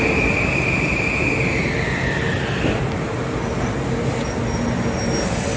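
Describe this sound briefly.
Metro-North M8 electric multiple-unit train slowing along the platform.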